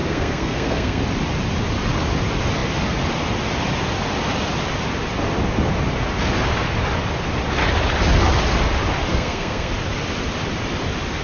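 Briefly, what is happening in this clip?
Heavy rainstorm hiss with thunder: several sharp cracks and deep rolling rumbles over the steady rain.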